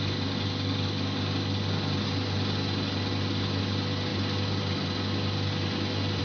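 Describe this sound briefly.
Blown film extrusion plant running.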